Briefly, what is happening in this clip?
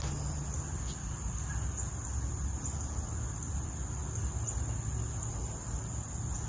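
A steady, high insect chorus of the cricket kind.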